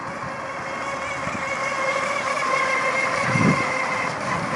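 Small electric RC catamaran boat running at speed: a steady high motor-and-propeller whine that grows louder as the boat passes closest, about three to four seconds in, then begins to fade.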